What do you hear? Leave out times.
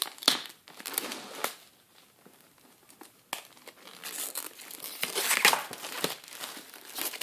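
Clear plastic shrink-wrap being torn and peeled off a cardboard product box, crinkling and crackling in irregular bursts.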